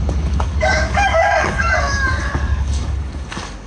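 A rooster crowing once, beginning about a second in and lasting under two seconds. Footsteps on a dirt path and a low steady rumble sit under it.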